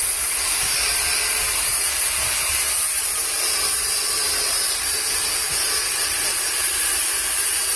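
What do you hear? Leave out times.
Angle grinder with a thin 0.4 blade, mounted in a wheeled guide base, running steadily as it is pushed along a floor-tile joint, grinding out the grout.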